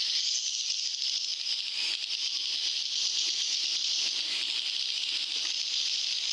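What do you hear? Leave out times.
Swiftlet lure call, the 'mother sound' played to draw edible-nest swiftlets into a bird house: a dense, unbroken, high-pitched chattering twitter of many swiftlet chirps.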